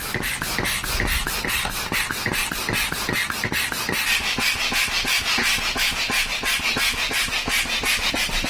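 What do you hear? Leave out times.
Air mattress being inflated with an air pump through a hose.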